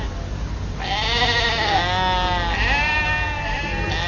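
Sheep bleating faintly, about three wavering bleats in a row, starting about a second in.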